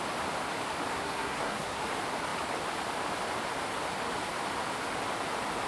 雞母嶺街6-7號, Gongliao Dist., New Taipei City - Stream sound
Stream sound
Zoom H2n MS+XY
Jimuling Street, 6-7號號